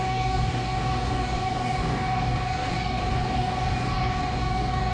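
Concrete mixer truck's diesel engine running steadily at idle, with the hiss of a water hose spraying up onto the hopper to rinse it after loading. A steady high whine sits over the engine hum.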